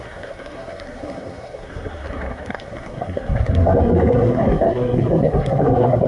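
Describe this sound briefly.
Scuba regulator exhaust bubbles gurgling underwater as a diver breathes out, in three long bursts.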